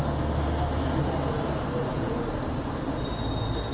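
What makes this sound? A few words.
traffic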